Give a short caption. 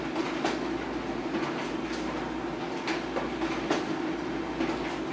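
HP LaserJet Pro M402d laser printer running a continuous two-sided print job: a steady mechanical hum with frequent, irregular clicks and clacks as sheets feed through.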